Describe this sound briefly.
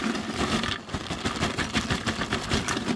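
Lumps of charcoal clattering as they are tipped out of a plastic bag onto a bed of pine needles, the bag rustling.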